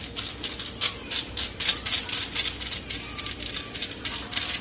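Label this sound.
dough rolling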